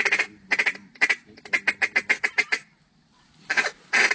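Duck call blown close by in a series of quacks: a few spaced single quacks, then a fast run of about eight, a pause, and another quick burst near the end.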